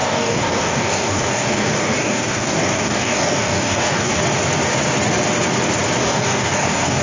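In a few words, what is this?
embroidery machine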